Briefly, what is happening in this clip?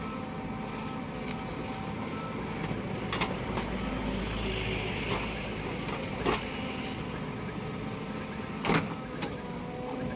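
JCB 3DX backhoe loader's diesel engine running steadily under load while its backhoe bucket digs and pries at a large tree stump to work it loose.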